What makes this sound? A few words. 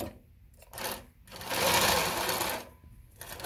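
sewing machine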